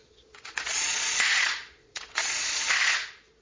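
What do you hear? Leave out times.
Cordless drill/driver with a socket running in the bolts that hold a 700R4 transmission valve body, one bolt after another.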